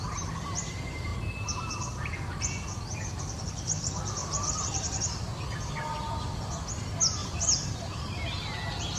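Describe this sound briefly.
Outdoor ambience of birds chirping and calling continuously, with quick high chirps over a low steady rumble.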